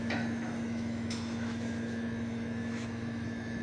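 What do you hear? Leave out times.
Steady machine hum with a constant low tone, and a few faint clicks and knocks.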